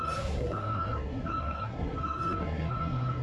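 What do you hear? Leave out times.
Heavy-duty tow truck's diesel engine running as the truck is manoeuvred.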